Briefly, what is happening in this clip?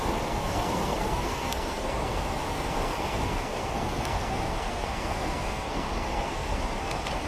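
Steady, loud roar of a waterfall and rushing water, with no break or change.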